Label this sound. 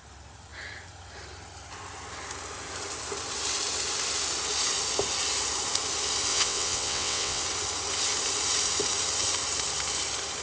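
frying food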